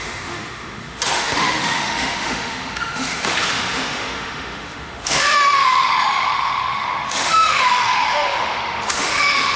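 Badminton rackets striking a shuttlecock during a fast doubles rally. There are five sharp cracks about two seconds apart, each ringing on in the large hall, with fainter hits between them.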